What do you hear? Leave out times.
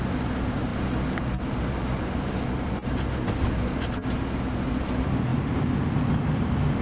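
Steady engine and tyre noise inside a motorhome driving at motorway speed, with scattered light clicks and rattles from the interior.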